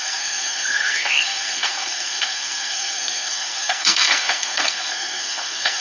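Clicks and snips of small hand tools working on a freshly soldered radio antenna cable, the loudest a sharp cluster of clicks about four seconds in, over a steady hiss. A short rising squeak comes about a second in.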